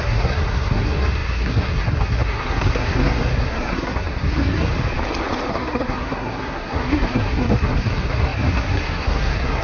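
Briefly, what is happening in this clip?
Mountain bike ride: wind buffeting the microphone over the noise of tyres rolling on a dirt trail.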